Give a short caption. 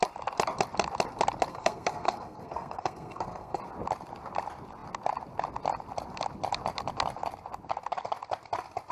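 Paintball markers firing.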